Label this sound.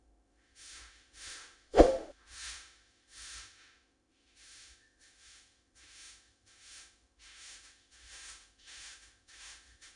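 cat licking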